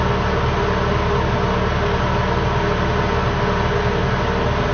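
Steady low machine hum with an even buzz, unchanging throughout.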